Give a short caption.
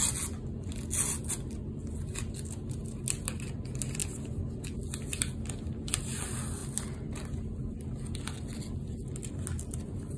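A wrapper on a pack of NBA stickers and cards crinkling and tearing as it is ripped open by hand, with the cards and stickers rustling as they are handled. Sharp, irregular crackles sound throughout over a steady low hum.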